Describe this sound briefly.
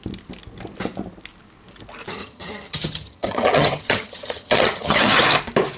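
Steel mainspring clamps clinking and rattling together in a plastic tub as they are handled and sorted through.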